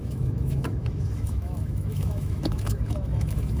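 Steady low rumble with a few faint clicks and knocks.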